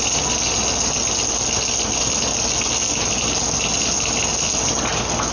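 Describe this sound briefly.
Kitchen sink faucet running steadily, the water splashing over hands as flour is rinsed off them.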